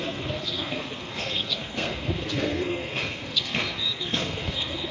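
A flock of pigeons cooing with low, wavering calls, with wings flapping as some take off, and short higher chirps of other small birds mixed in. A steady high-pitched whine runs underneath.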